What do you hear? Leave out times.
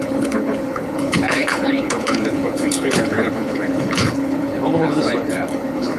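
A boat engine runs with a steady low hum under several sharp clicks and knocks as a hook is worked out of a salmon on the deck with pliers. Faint voices are also heard.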